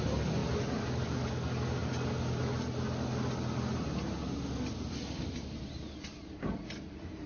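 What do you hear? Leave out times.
Small kitchen-towel rewinding line running, with a steady low machine hum and repeated sharp clicks.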